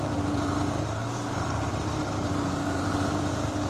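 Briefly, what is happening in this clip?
Snowmobile engine running steadily, heard from the rider's seat, its pitch wavering up and down a little.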